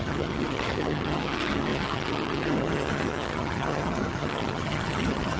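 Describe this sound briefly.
Small surf washing at the shoreline, with wind on the microphone, and the splashing steps of someone wading through shallow water.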